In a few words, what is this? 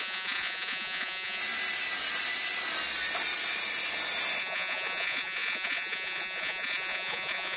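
shop vacuum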